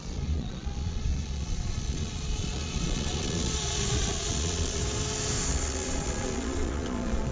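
Parrot Bebop quadcopter drone's propellers buzzing steadily as it hovers and flies, with wind rumbling on the microphone.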